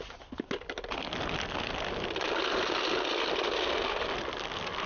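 Paintballs poured from a plastic bag into a paintball hopper, a dense rattle of balls tumbling in. It starts with a few clicks, builds about a second in, is loudest around the middle and eases off near the end.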